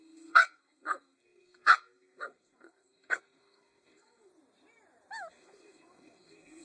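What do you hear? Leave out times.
A puppy gives about seven short, sharp barks in quick succession, barking at her own reflection in a mirror.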